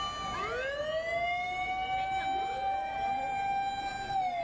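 Fire truck siren winding up, holding one high steady note for about three seconds, then winding down near the end, with fainter siren wails underneath.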